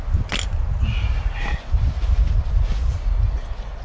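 A single sharp click about half a second in as a Trangia Mini cook set is set down, over a steady low rumble.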